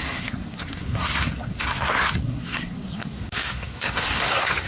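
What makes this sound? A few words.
water splashing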